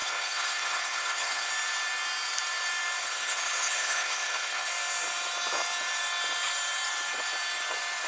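Steady high-pitched droning of an insect chorus, with a couple of faint clicks.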